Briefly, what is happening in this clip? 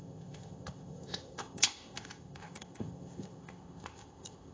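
Scattered light metallic clicks and taps as steel parts are fitted by hand into a Torqueflite 904 transmission case: the heavy-duty band strut and billet band lever being set in place.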